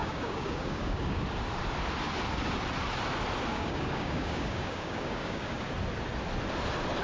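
Ocean surf washing onto a sandy beach, a steady rush of breaking waves, with wind rumbling on the microphone.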